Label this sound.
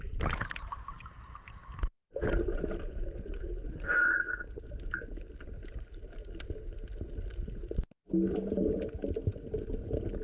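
water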